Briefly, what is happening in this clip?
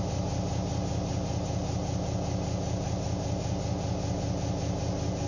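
EMD 16-645 locomotive diesel, a 16-cylinder two-stroke, running steadily at an even, unchanging speed on its first run in 12 years.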